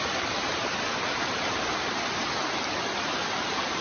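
Steady rushing of water: heavy rain and runoff streaming down a rocky dirt trail.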